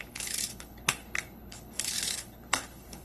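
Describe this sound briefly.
Handling of a Sebo vacuum's plastic telescopic wand: a series of sharp clicks and knocks.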